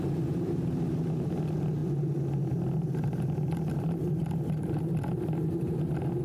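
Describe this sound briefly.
Steady low rumble of an e-bike being ridden along a street: wind on the camera microphone and tyre noise on asphalt, with no breaks.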